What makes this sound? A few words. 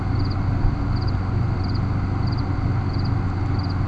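cat eating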